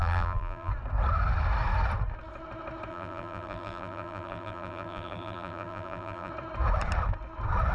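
Radio-controlled Panther tank model running, its simulated engine sound from the onboard sound unit holding a steady note. It swells into louder bursts of revving and drive-motor noise twice near the start and twice near the end as the tank drives and turns.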